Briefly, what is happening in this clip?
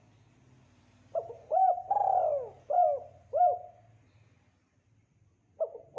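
Spotted dove (derkuku) cooing.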